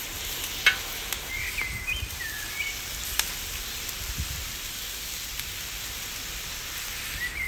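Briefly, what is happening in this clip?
Meat and vegetables sizzling steadily on a saj over a wood fire, with a few sharp crackles.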